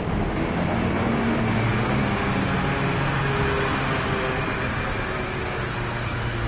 Ambient Ciutat Nit Plasa Mons